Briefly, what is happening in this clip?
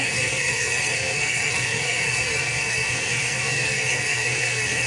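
Steady, unchanging hiss with a low hum underneath.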